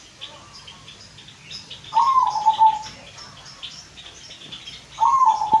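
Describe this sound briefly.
Local-strain zebra dove (perkutut) cooing.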